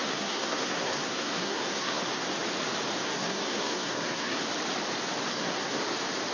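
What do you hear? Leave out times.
Small waterfall pouring over rock into a waterhole: a steady, unbroken rush of falling water.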